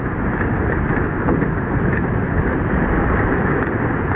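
Wind buffeting the microphone over small waves washing up on a sandy shore, a steady rush of noise.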